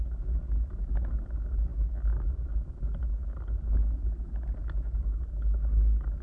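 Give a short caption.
Mountain bike riding over rough gravel and broken concrete: a constant low rumble of the shaken camera and wind on its microphone, with frequent irregular clicks and rattles from the tyres and bike over loose stones.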